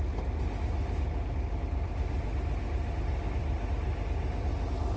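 Heavy diesel engine idling steadily, a deep, even sound with no change in speed.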